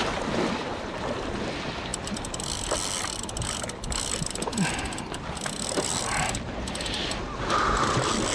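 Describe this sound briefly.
Wind buffeting the microphone over water lapping against jetty rocks.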